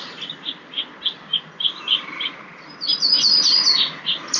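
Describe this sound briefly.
Small songbirds singing: high chirps and quick trills.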